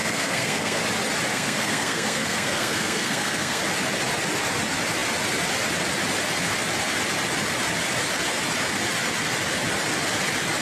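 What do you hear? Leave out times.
Flash-flood torrent of muddy water rushing down a steep street, a steady, unbroken rush of water.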